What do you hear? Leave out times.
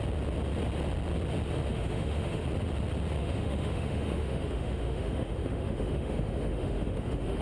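Mazda MX-5 race car's four-cylinder engine running at speed, with wind rushing over the outside-mounted camera as a steady low rumble.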